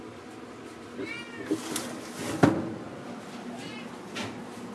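Cat meowing: one arched meow about a second in and another at the very end. Two sharp knocks sound in the middle, the second the loudest.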